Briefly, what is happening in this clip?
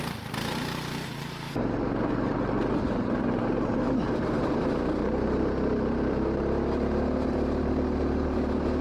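Go kart's Predator 212cc single-cylinder engine running steadily at high revs, held at about 4,400 rpm before the nitrous is triggered.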